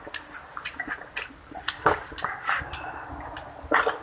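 Scattered light clicks and knocks of things being handled at a charcoal grill, with two sharper knocks about one and a half and three and a half seconds in.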